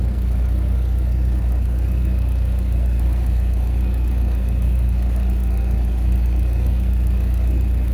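VW 1.8T turbocharged four-cylinder engine idling steadily, with a faint high whine joining about two and a half seconds in.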